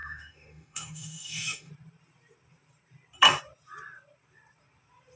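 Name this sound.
kitchen utensils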